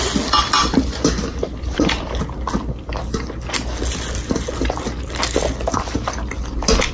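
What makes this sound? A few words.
eating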